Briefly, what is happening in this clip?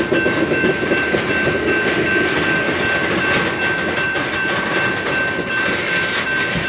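Loaded coal hopper cars of a freight train rolling steadily past, wheels clicking and rumbling over the rails. A steady high ringing tone runs throughout, which is the grade-crossing bell sounding while the train occupies the crossing.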